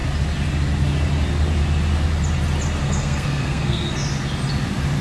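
Truck engine idling steadily, a low even hum, with a few short bird chirps about halfway through.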